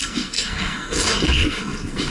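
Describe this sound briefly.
A dog giving several short yelps, with faint clicks and chewing of eating between them.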